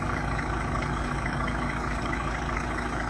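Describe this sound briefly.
DAF XF 460 tractor unit's 12.9-litre PACCAR MX six-cylinder diesel idling steadily.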